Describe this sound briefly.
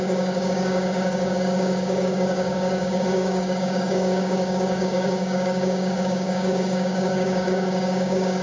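Battioni Pagani MEC-series rotary vane vacuum pump running with a steady hum.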